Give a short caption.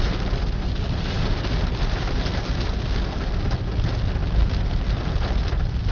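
Heavy rain pelting the car's windshield and roof, heard from inside the car over a low engine hum, growing gradually quieter.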